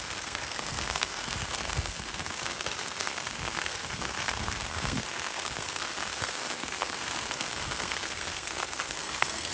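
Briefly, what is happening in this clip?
Steady rain falling on a city street, an even hiss.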